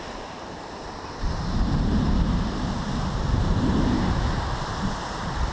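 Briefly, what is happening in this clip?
Wind buffeting the microphone on an open beach over the steady wash of surf.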